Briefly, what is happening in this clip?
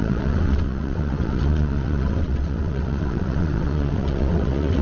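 Turboprop airliner's engines and propellers heard from inside the cabin: a steady low drone while the aircraft taxis.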